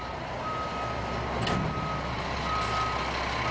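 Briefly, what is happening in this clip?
Front-loader garbage truck's diesel engine running steadily.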